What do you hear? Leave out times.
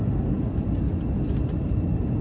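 Steady low rumble of an Airbus A319's engines and rushing airflow heard from inside the passenger cabin during the descent.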